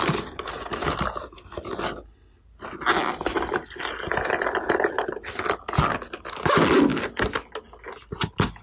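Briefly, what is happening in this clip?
Slime being mixed with make-up and glitter in a glass tray: irregular scraping and squishing noises, with a handful of louder sharp sounds.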